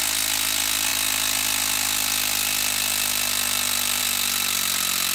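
Makita 12-volt brushed quarter-inch hex impact driver hammering steadily in reverse, backing a long TimberLOK screw out of a hardwood log round; its pitch sags slightly near the end as the screw comes free.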